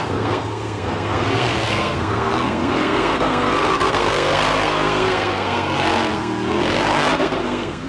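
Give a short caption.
Rock bouncer buggy engines revving hard, pitch rising and falling in repeated bursts, with more than one engine running at once.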